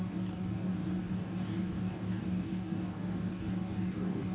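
Steady drone of a jet airliner's engines and airflow heard inside the cabin on approach, a constant low hum.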